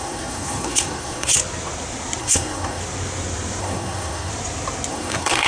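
Handheld butane torch lighter shrinking heat-shrink tubing: three sharp clicks about half a second in, half a second later and a second after that, over a faint steady background noise.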